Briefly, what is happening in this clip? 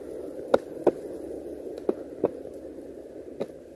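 Longboard wheels rolling on a concrete sidewalk.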